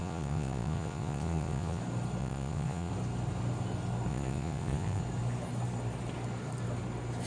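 Steady low hum of aquarium pumps and filters running, with a brief hiss near the end.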